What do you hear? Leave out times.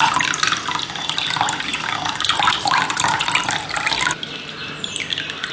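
Hot water from rendered honeycomb being strained through a cotton cloth, running and dripping into an enamel pot as the cloth bundle is squeezed.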